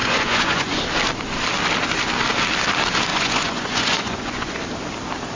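Plastic packet crinkling and rustling as powder is shaken and poured from it onto a table, with a light patter of falling powder. It is busiest for about the first four seconds, then fades.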